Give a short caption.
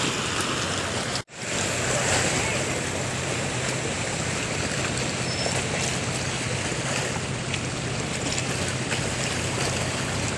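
Calm sea washing gently against a rocky shore, heard as a steady hiss of water with some wind noise.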